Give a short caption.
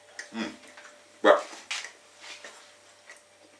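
Eating sounds: a fork clinking against a ceramic bowl and mouth noises while chewing, a handful of short sounds in a quiet room.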